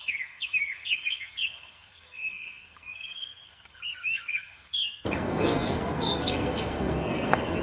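Small songbird chirps, dubbed onto the footage and not the scarlet finch's own call. A quick run of short, falling chirps comes with thin held whistles between them. About five and a half seconds in, a steady hiss of background noise comes in suddenly under more chirps and a held whistle.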